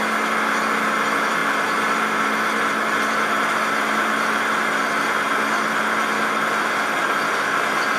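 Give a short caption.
Converted manual milling machine under CNC control, its spindle running while an end mill cuts metal and throws chips: a steady, even machining sound with a constant low hum.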